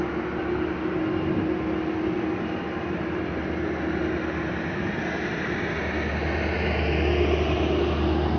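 Metrolink bilevel passenger coaches rolling past as the train pulls away from a station stop: a steady rumble of steel wheels on the rails with a constant hum. The deep rumble swells for a few seconds near the end.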